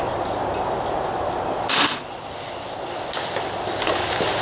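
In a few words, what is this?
air pistol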